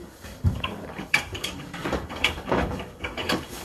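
Hotpoint NSWR843C washing machine running partway through its cycle: a low hum with several irregular clicks and knocks.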